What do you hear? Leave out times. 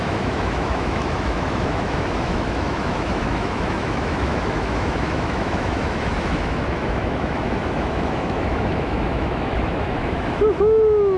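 Loud, steady rushing of whitewater pouring over a low weir.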